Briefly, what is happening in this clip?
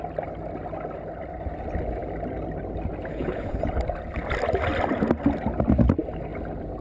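Rushing, gurgling water heard through a camera held underwater in a boat's bow wave, the sound muffled and heavy in the low end.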